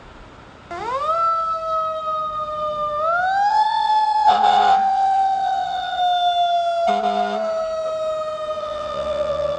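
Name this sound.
fire engine siren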